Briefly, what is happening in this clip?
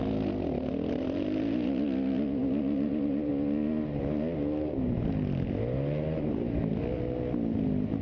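Motocross bike engine heard up close from the rider's helmet, revving up and dropping back over and over as it is ridden hard around a dirt track, the pitch rising and falling with each shift and corner.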